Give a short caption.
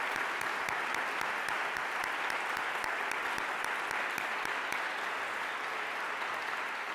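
An audience applauding.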